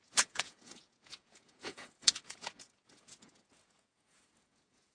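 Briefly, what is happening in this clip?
Handlebar tape being wound around drop handlebars by hand.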